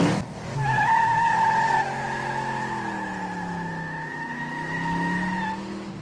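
Car tyres squealing in a long skid, a steady high squeal from about half a second in until near the end, over an engine note that rises and falls. A short burst of noise comes right at the start.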